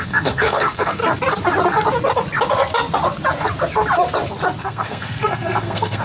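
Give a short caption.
Rhode Island White × Rhode Island Red cross hens clucking continuously as they feed, with many sharp ticks of beaks pecking grain off gravel.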